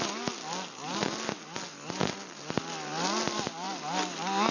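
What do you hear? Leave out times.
Husqvarna 542RBS backpack brush cutter's 42cc two-stroke engine running with its nylon trimmer line cutting short grass. The engine's pitch keeps rising and falling as it works.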